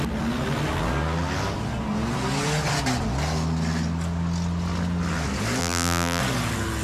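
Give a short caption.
Demolition derby car engines revving hard, the pitch repeatedly climbing and falling as the cars back up and ram each other.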